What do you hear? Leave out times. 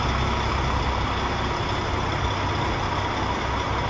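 DAF XF105's Paccar MX 460 hp Euro 5 turbo diesel, a straight-six, idling steadily at a constant pitch.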